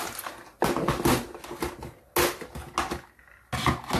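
Rings and other small jewellery being rummaged through and picked up, giving small clicks and rattles in several short bursts.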